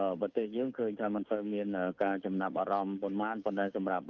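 Only speech: a man talking continuously in a radio news broadcast, with a narrow, band-limited radio sound.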